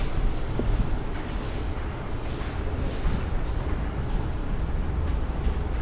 Biblioteca da Universidade Federal do Recôncavo da Bahia- 44380-000 - Biblioteca da UFRB em um sábado
Captação feita com base da disciplina de Som da Docente Marina Mapurunga, professora da Universidade Federal do Recôncavo da Bahia, Campus Centro de Artes Humanidades e Letras. Curso Cinema & Audiovisual. CAPTAÇÃO FOI FEITA COM UM PCM DR 50, na Biblioteca UNIVERSITÁRIA EM CRUZ DAS ALMAS-BAHIA
Bahia, Brazil, 8 March 2014, 11:17